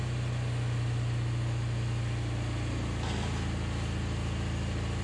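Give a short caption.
Bolens Midget 10 garden tractor's engine running after being started for the first run on a newly fitted loader valve.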